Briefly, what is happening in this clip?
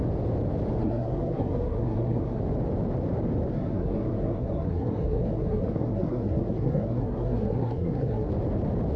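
Motorcycle cruising at steady highway speed: a dense, even rush of wind on the microphone mixed with the engine's low running note, unchanging throughout.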